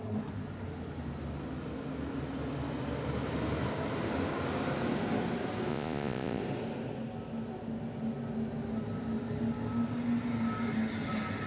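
Street traffic heard from a small moving vehicle: a steady hum with road noise. A large vehicle passes close by, its noise swelling and fading about four to seven seconds in. A string of short beeps follows in the later half.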